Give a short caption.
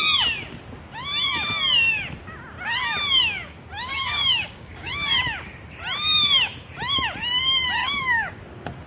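Several young kittens mewing over and over, high cries that rise and fall in pitch, coming in quick succession and sometimes overlapping: hungry kittens calling for their absent mother.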